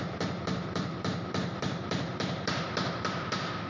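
A hammer tapping small nails into pasted wooden tiles, in an even run of sharp strikes about three or four a second that stops shortly before the end, over a steady low hum.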